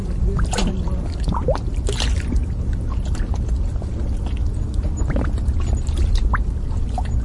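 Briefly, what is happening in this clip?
Water bubbling and gurgling at the edge of a lake: irregular small pops and splashes over a low steady rumble.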